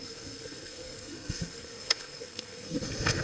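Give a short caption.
Scuba breathing through a demand regulator, heard underwater through the camera housing.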